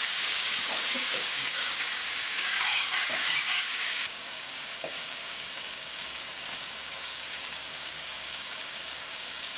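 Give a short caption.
Chicken pieces sizzling as they fry in a hot wok, with a ladle stirring and scraping them.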